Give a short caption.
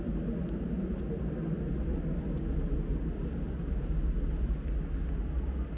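Steady low rumble of background noise in a vast underground salt-mine chamber, with a few faint clicks.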